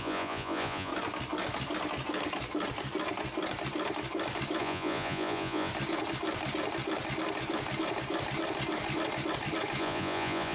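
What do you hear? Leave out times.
1937 Stover single-cylinder hit-and-miss stationary engine running with a steady, rapid beat of firing strokes, picking up slightly in loudness. It fires on every cycle at full speed instead of coasting between firings: a worn piece on the governor linkage doesn't catch and hold the exhaust valve open.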